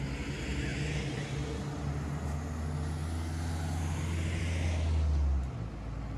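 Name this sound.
vehicle engine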